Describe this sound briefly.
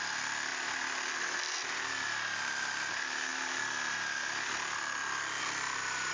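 Reciprocating saw running without a break, its blade cutting through a car tire and into the aluminum rim underneath.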